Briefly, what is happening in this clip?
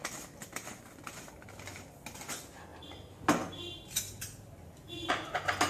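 Brass utensils clinking and knocking against each other as they are handled on a table.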